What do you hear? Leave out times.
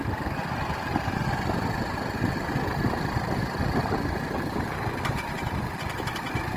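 Motorcycle engine running steadily on the move, mixed with dense, even road and air noise.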